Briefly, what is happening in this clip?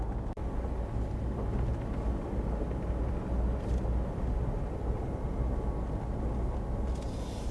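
A 2019 Ford Ranger driving on a gravel road, heard from inside the cab. There is a steady low rumble of tyres and drivetrain, with scattered knocks and clicks throughout.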